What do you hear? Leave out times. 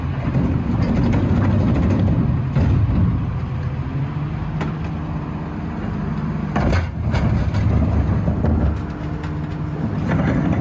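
Lodal EVO split-body garbage truck running with a steady engine drone, with loud bangs and clunks at intervals.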